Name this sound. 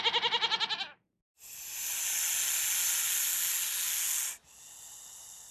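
goat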